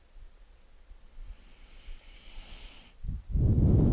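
A person's breath on a close microphone: a faint inhale about halfway through, then a louder, low breath noise near the end.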